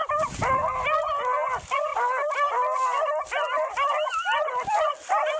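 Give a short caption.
A pack of hunting hounds baying together in many overlapping voices.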